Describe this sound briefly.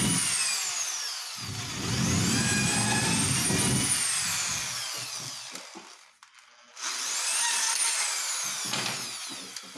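A handheld power drill working into a plywood cabinet panel in about six separate runs.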